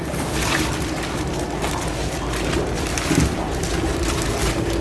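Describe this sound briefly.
Clear plastic packing bags rustling and crackling as they are handled, with a few sharper crinkles, over a steady low machine hum.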